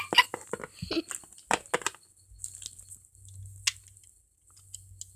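Handling noise from a small plastic toy dog figure being moved around a plastic dollhouse: a quick run of sharp taps and clicks in the first two seconds, then a single click about four seconds in.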